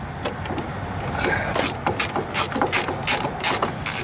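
Ratcheting screwdriver clicking about three times a second, starting one and a half seconds in, as it drives in a T20 Torx screw holding a tail-light assembly. A single knock right at the start.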